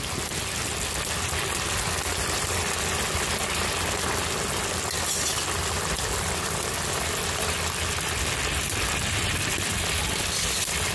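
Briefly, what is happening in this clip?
Spiced fish-curry gravy simmering and sizzling in an iron kadai, a steady bubbling hiss with a low rumble underneath and a few light clicks.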